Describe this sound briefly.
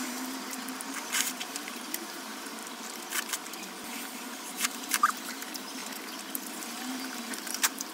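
Close-up eating sounds of chewy tteokbokki rice cakes: soft chewing, mouth smacks and light clicks of metal chopsticks against the plate.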